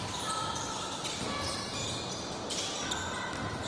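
Basketball dribbling on a hardwood gym floor amid players' footsteps and occasional shouts, echoing in a large hall.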